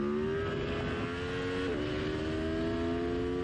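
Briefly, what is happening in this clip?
Aprilia Tuono V4's V4 engine accelerating hard.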